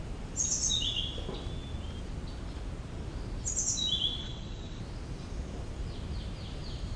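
Blue-throated flycatcher calling: two short phrases of thin, high notes, about half a second in and again about three and a half seconds in, then a few faint notes near the end, over a steady hiss.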